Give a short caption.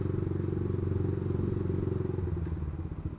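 Motorcycle engine running steadily while riding, a continuous low drone with only small rises and dips in engine speed.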